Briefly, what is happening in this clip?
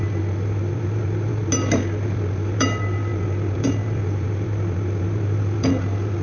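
Wire-mesh skimmer clinking against a steel kadhai while spinach pakoras deep-fry in hot oil.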